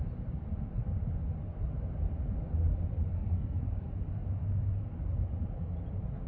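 Steady low rumble of a twin-engine jet airliner on final approach.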